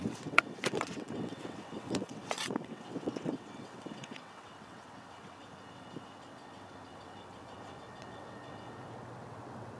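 Irregular knocks and rustles close to the microphone for about four seconds, then a faint, steady outdoor background with a few thin high tones.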